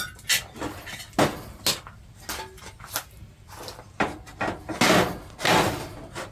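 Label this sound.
griddle plate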